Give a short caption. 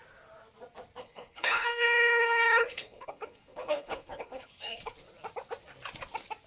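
A flock of chickens clucking throughout.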